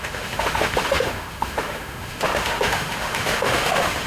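A dog wading and splashing through a shallow stream: faint sloshing of water with short plopping and gurgling blips.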